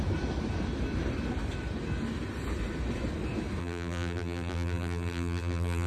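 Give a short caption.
Freight cars of a long train rolling past at close range: a steady rumble and clatter of steel wheels on the rails, swelling and easing a little as the cars go by.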